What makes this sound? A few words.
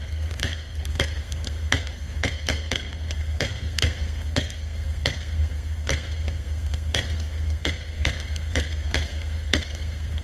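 fireworks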